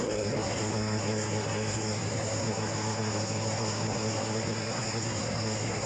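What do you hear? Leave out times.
A steady chorus of crickets trilling continuously in two high pitches, over a faint low hum.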